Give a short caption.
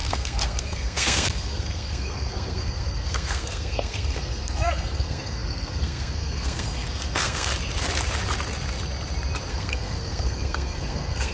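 Outdoor ambience: a steady high insect drone over a low rumble, with scattered rustles and clicks.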